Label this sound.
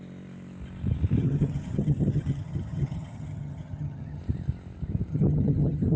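wind noise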